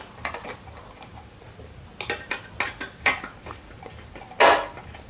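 Small metallic clicks and taps as a ceiling-fan blade's steel bracket is handled and positioned against the fan's motor housing, with one much louder knock a little under four and a half seconds in.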